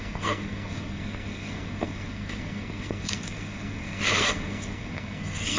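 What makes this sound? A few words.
paint scraping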